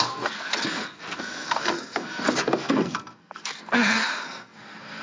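Irregular knocks, scrapes and clatter of objects being shifted and pulled about while rummaging through a dumpster, with a louder scrape or clunk about four seconds in.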